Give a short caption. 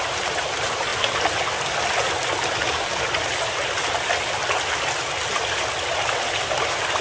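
Steady running water of a babbling stream, with fine trickling and splashing and no change in level. This is a recorded nature-sound track used as the cover sound of a subliminal audio program.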